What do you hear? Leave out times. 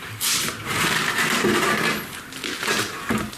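Steel coil suspension spring of a Miele washing machine's tub being worked off its hook on the drum bracket by hand: a run of irregular clicks, clinks and scrapes.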